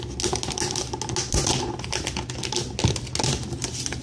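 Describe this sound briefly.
Clear plastic shrink wrap being peeled and torn off a cardboard figure box: crinkling and crackling that comes and goes, with short pauses.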